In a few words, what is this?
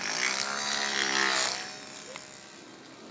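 toy airplane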